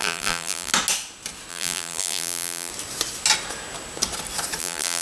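Plastic busbar holders and a brass busbar being handled and set into place on a metal DIN-rail frame: an irregular scatter of sharp clicks and light knocks, the loudest about a second in and near the end.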